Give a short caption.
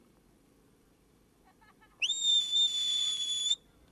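A sheepdog handler's whistle commands to a working dog.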